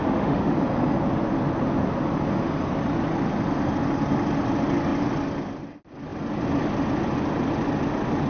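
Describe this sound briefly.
Steady low drone of the ferry Suzuran's engines and machinery as she berths, with a hum of low tones under a rushing haze.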